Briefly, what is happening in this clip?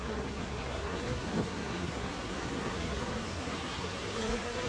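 Honeybees buzzing around their hive: a steady hum of many overlapping wingbeats. Individual bees' buzz wavers up and down in pitch as they fly close by.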